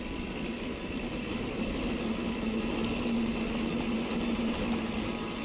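Wind and rolling rumble on the microphone of a mountain bike riding down a steep concrete lane, with a steady low hum setting in about one and a half seconds in.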